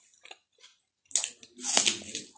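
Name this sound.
chewing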